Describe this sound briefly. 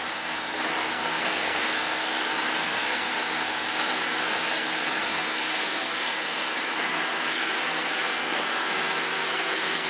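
Spindle of a 2010 Mazak Quick Turn Nexus 200-II CNC lathe running at about 2,700 rpm with a steady whine.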